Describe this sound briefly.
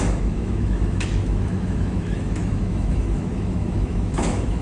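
Lavash dough-sheeting machine running with a steady low mechanical hum.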